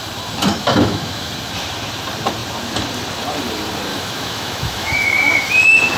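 Narrow-gauge steam locomotive of class 99.73 hissing steam from around its cylinders as it moves slowly, with rain. A couple of sharp knocks about half a second in and two short high tones in quick succession near the end.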